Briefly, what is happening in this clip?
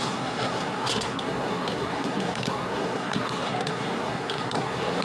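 Irregular small plastic clicks and snaps from the jointed parts of a small Optimus Prime Transformers toy being folded by hand into its truck form, over a steady low hiss.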